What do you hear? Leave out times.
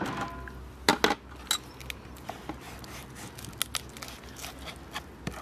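Knife cutting raw fish on a wooden cutting board: a string of sharp knocks as the blade hits the board, with short scrapes of the blade through the flesh.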